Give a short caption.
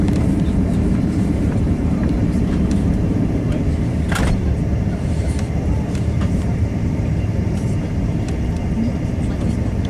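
Cabin noise inside a Thalys TGV passenger car running at speed: a steady low rumble from the wheels and running gear on the track.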